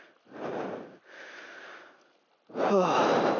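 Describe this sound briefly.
A man's heavy, effortful breathing close to a helmet-mounted microphone: a run of short puffs.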